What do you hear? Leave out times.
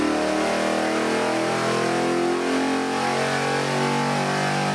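441-cubic-inch LSx V8 crate engine with Holley EFI running on an engine dynamometer.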